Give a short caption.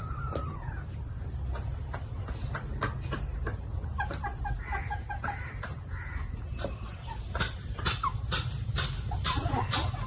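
Chickens clucking softly as they feed.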